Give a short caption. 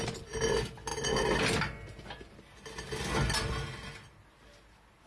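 Irregular metal clanks, knocks and rattles in bursts, with quieter gaps between: a car's steel rear axle and trolley jack being worked out from under the car.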